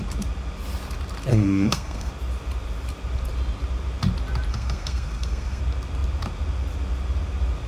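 Typing on a computer keyboard: scattered, irregular key clicks with pauses between short runs.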